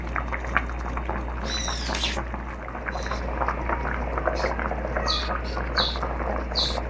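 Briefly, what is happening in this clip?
A pot of fish curry simmering on a gas burner, a dense steady bubbling crackle over a low hum. Short high-pitched chirps come through several times.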